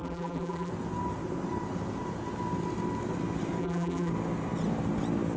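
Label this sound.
motor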